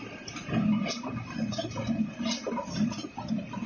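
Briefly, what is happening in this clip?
A conical pail palletizing line running: the conveyor and steel pails give an uneven rumble and rattle, broken by frequent short hisses and clicks from the air cylinders.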